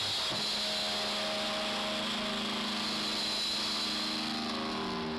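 Live rock band playing loud: electric guitar and bass guitar holding long sustained notes over drums.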